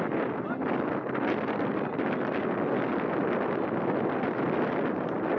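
Steady wind rushing over the microphone outdoors, a continuous noise with a rustling flicker.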